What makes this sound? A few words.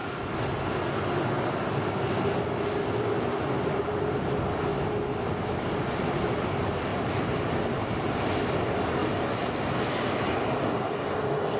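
jet engine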